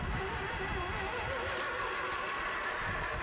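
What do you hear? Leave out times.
Radio-controlled scale 4x4 truck's electric motor and gearbox whining.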